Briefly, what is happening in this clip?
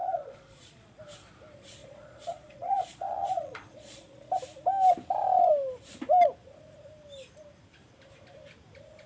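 Spotted dove cooing over and over, its calls coming in runs of several coos separated by short pauses.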